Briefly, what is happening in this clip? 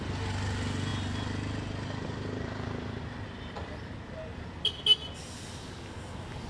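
Street traffic.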